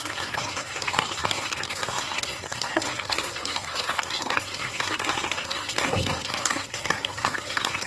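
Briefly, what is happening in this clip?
Steady trickling and bubbling of circulating water in a home aquarium, over a faint steady hum.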